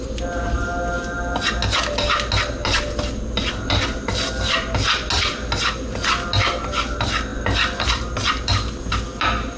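Wooden chopsticks scraping and tapping against a nonstick wok while stirring sliced garlic in oil: an irregular run of short scrapes and light clicks.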